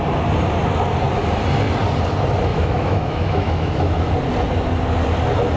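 São Paulo Metro Line 5 electric train pulling away along the elevated track, its motor tone fading as it recedes, over a steady low rumble.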